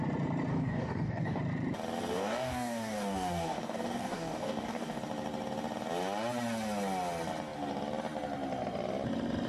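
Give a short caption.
Small vintage two-stroke motorcycle engine running, revved up and down several times in quick sweeps.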